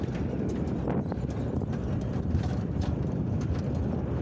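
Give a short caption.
Ute driving over rough paddock ground: a steady low rumble of engine and tyres, with a constant irregular rattling and knocking of the metal mesh cage and loose gear in its tray.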